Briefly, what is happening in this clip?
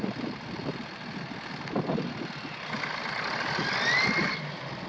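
Case 970 Agri King's six-cylinder diesel engine running, with wind buffeting the microphone.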